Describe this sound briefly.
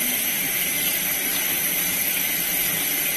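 Water running from a bathroom tap.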